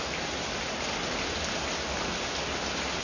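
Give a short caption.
Steady rain falling and pattering on the ground and roof, with runoff pouring from a roof edge and splashing onto the ground.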